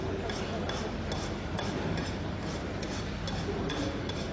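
Spoon scraping and clinking on a plate as food is scooped up, a short stroke about every half second, over a steady background hum.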